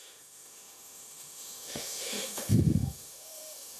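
Lamb skewers sizzling over hot charcoal in a kettle grill, a steady hiss that thickens about two seconds in. A short low thump comes at about three seconds.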